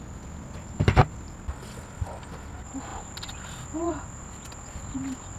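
Insects, likely crickets, keep up a steady high-pitched buzz. A sharp knock comes about half a second in, and a few short, soft squeaky calls follow around the middle.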